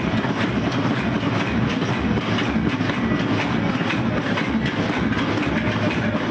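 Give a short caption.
A crowd playing an improvised drum band.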